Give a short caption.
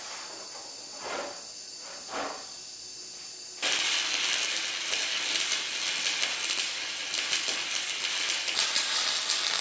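Heavy steel pieces clanking and knocking against each other a few times.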